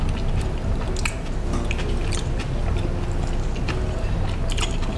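Sushi being chewed, with scattered small clicks and mouth smacks over a steady background hum.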